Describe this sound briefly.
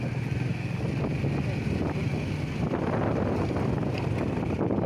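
A vehicle in motion, with a steady engine-and-road rumble and wind buffeting the microphone.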